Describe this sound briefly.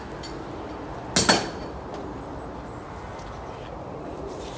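Metal clanking as a steel scaffold clamp is handled off a magnet-fishing magnet.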